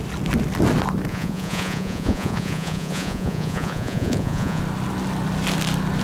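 Wind buffeting the microphone while a grass fire crackles with scattered sharp pops. From about a second in, an engine runs with a steady low hum underneath.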